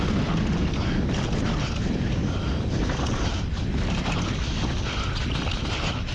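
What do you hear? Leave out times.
Downhill mountain bike descending a dry dirt trail at speed: wind rushing over the camera microphone, tyres rumbling on dirt, and the bike's chain and frame rattling in a constant stream of knocks.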